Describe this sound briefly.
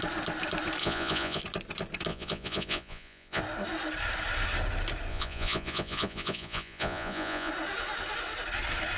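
1986 Ford F150's carbureted 302 V8 cranking on the starter with the throttle pumped, catching and running rough.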